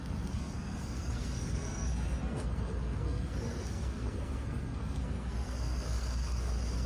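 Steady low rumble of road traffic, with wind on the phone's microphone.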